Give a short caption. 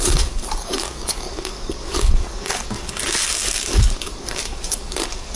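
Close-miked eating sounds.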